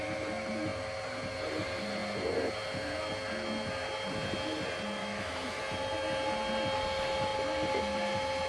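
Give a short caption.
Small electric hydraulic pump of a 1:14 scale RC hooklift chassis whining steadily while its brass hydraulic cylinder retracts and lowers the roll-off container onto the frame.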